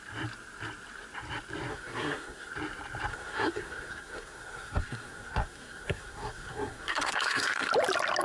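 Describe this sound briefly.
Muffled rush of water streaming past a pedal boat's hull, heard through an underwater camera.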